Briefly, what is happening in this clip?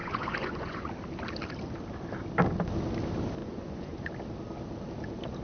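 Light clatter and ticks of longline hooks and line being handled against the boat's wooden gunwale.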